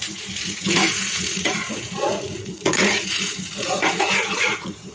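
Steel spoon stirring vermicelli in bubbling water in a steel kadai, scraping and clinking against the pan over a steady sizzle. The sharpest clinks come about a second in and again about three seconds in. The roasted vermicelli is cooking down in the water.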